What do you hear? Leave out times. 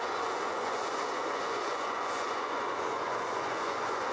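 Jet engines of a twin rear-engined airliner running at high power through its takeoff roll on a wet runway.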